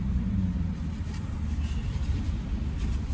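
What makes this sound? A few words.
car engine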